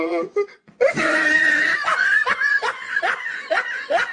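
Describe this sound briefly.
Hearty laughter.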